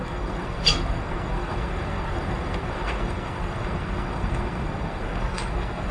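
Sharp metallic clink about half a second in, with a couple of fainter clicks later, as tools and a cutter are handled at the tool post of an Edgwick lathe. A steady low hum runs underneath.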